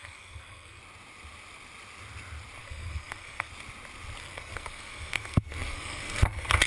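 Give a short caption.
Whitewater rushing past a kayaker's helmet camera, a steady rush that slowly grows.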